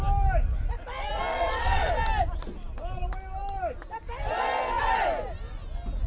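Spectators shouting and cheering after a try, several voices calling out over one another, louder about two seconds in and again about five seconds in.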